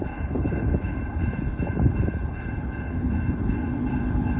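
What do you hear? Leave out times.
Approaching diesel freight train led by Norfolk Southern locomotives: a low engine and rail rumble.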